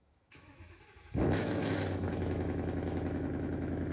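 Car engine started by remote from its key fob: a short crank from about half a second in, then it catches about 1.2 s in with a loud flare rev that settles within about half a second into a steady, fast idle.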